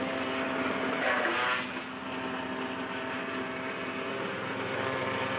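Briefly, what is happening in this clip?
Multy JG30 forage chopper driven by its small engine, running steadily at speed. A few times there is a short surge of harsher, louder noise as bundles of grass stalks are fed in and cut.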